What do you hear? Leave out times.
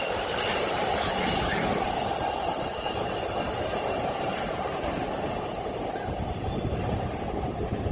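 JR Freight EF210 electric locomotive and a long rake of Koki container flatcars rolling past, wheels clattering over the rail joints.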